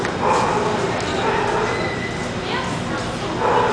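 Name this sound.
dog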